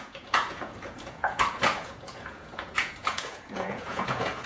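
Clear plastic packaging crinkling and crackling in hands in irregular sharp bursts as a toy figure is unwrapped.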